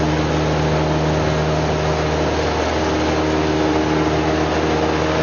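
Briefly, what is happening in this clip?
Single-engine light aircraft's piston engine and propeller heard from inside the cockpit, running steadily during the ground roll on the runway.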